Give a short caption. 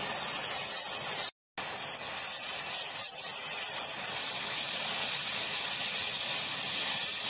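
Gas torch flame hissing steadily as it heats the cramped cast iron body of a Record 010 rebate plane to set out a bend.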